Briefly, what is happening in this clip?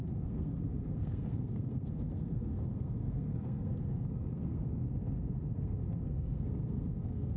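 Steady low rumble of cabin noise inside an Airbus A321-200 airliner, even in level throughout, with a few faint ticks.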